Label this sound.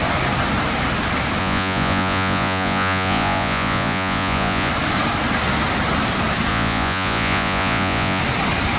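floodwater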